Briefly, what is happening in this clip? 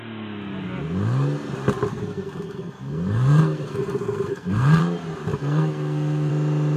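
BMW Z4 sDrive23i's straight-six exhaust, the car standing still, revved over and over in short blips.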